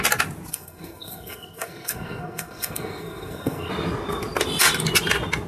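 Sharp plastic clicks and snaps as the back cover of a Hikvision AX Hub alarm control panel is pried open with a tool, with one loud snap about four and a half seconds in as a clip lets go.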